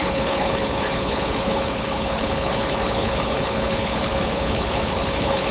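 Steady running noise of a standing WAP7 electric locomotive's on-board machinery: a constant mechanical din with a steady hum, unchanging throughout.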